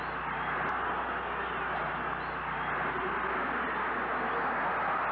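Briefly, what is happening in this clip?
Steady noise of a large stadium crowd.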